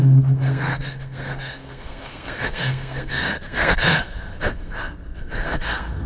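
A person breathing hard in short gasps, about two or three breaths a second, that stop about six seconds in as a low drone rises.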